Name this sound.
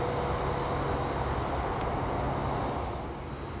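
jet engine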